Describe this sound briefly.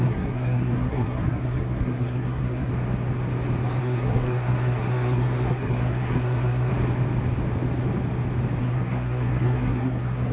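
Engine running at a steady speed: a constant low hum.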